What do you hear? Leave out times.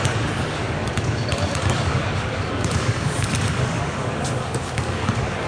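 Basketballs bouncing repeatedly on a hardwood court, several at once, with indistinct voices of players in the background.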